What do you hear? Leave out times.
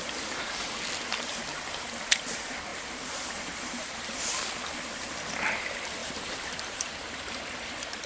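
Water of a small creek flowing steadily.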